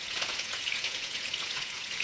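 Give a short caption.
A block of butter melting and sizzling in a hot frying pan, a steady crackling hiss with scattered sharp pops.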